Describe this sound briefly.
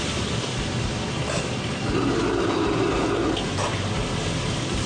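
High-output gas wok burner rushing steadily under a carbon-steel wok during stir-frying.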